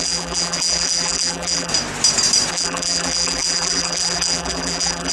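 Microfiber towel rubbed quickly back and forth by hand over glossy painted motorcycle fairing, working in hand glaze. Each stroke gives a short high squeak, about four or five a second, over a steady low hum.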